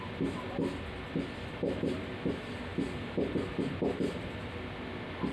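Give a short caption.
Marker pen writing on a whiteboard: a run of short, irregular strokes and taps.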